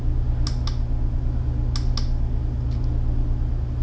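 Push buttons on a NextLight Pro Series grow-light controller clicking a few times as its settings menu is scrolled, over a steady low hum.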